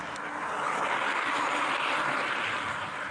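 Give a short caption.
HO-scale model train, an EF81 electric locomotive hauling a passenger car and container wagons, running on KATO Unitrack sectional track.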